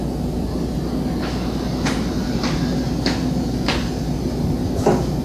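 Footsteps on a hard floor: a regular run of sharp clicks, about one every 0.6 s, starting one and a half seconds in and loudest near the end, over a steady low hum.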